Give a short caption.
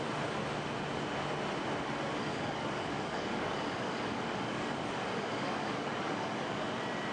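Shinkansen train running on the tracks, a loud, steady rail noise that holds at an even level.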